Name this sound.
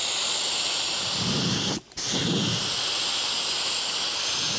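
spray gun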